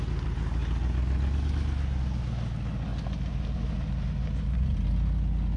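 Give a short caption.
Land Rover Discovery II engine running at low speed while the vehicle crawls up a snowy, rutted trail, growing steadily louder as it draws near and passes.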